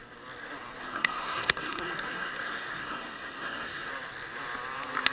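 Motocross bike engine running hard, heard from on board, its pitch wavering as the throttle works over rough ground. A few sharp knocks come through, twice close together about one and a half seconds in and again near the end.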